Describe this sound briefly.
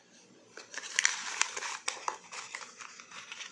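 A small cardboard product box being opened by hand: scattered taps and scrapes of card.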